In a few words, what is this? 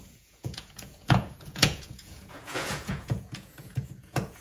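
power drill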